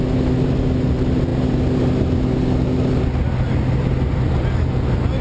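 A light aircraft's engine and propeller droning steadily, heard inside the cabin during the climb to jump altitude. A higher tone in the drone fades out about halfway through.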